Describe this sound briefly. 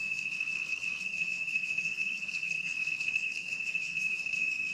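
Crickets calling in one steady, unbroken high-pitched trill, with a few faint knocks.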